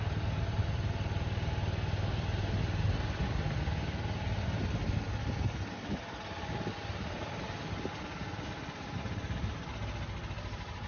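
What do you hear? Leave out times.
A small vehicle's engine running steadily as it drives along, its hum easing off briefly a couple of times.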